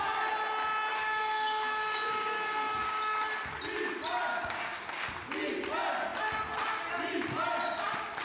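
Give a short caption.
A basketball game in a large sports hall: the ball bouncing on the court floor amid the players' movement. Loud voices ring out over it.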